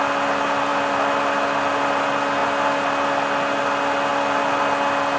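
Two heat-powered thermoelectric stove fans running on hot sand: a steady whir of spinning blades and small motors, with a faint steady hum.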